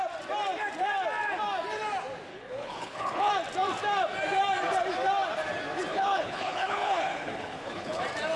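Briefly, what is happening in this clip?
Cageside crowd at an MMA fight, many voices shouting and cheering over one another at once.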